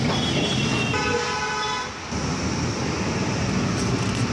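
A vehicle horn honks for about a second, starting about a second in, over steady street traffic noise.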